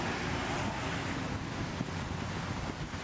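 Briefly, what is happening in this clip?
Steady street traffic noise.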